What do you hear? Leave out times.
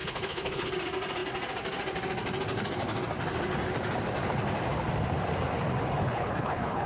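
Narrow-gauge steam locomotive working toward and past.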